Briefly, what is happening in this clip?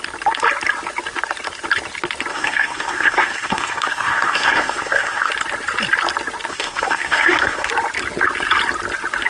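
Shallow sea water heard from just below the surface through an underwater camera housing: a steady, muffled sloshing and gurgling, with many scattered sharp clicks and ticks.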